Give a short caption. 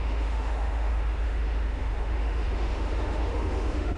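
Steady rumble of highway traffic, cars and heavy trucks passing at speed.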